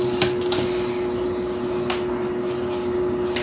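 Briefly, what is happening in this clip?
Drafting tools (pencil, compass, ruler) tapping and clicking on paper on a desk while layout marks are drawn: about six short, sharp clicks, irregularly spaced, over a steady low hum.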